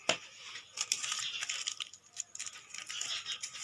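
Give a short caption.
Clear plastic blister pack crinkling and rustling as it is handled and cut open with scissors.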